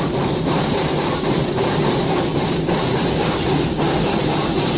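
Flagg Coal 75, an 0-4-0 steam locomotive, working hard under load: a loud, steady rush of steam exhaust and running-gear noise heard up close from the engine.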